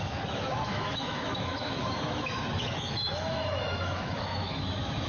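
Indoor basketball game: spectators' chatter echoing around the sports hall, with a basketball bouncing on the hardwood court and two short sneaker squeaks.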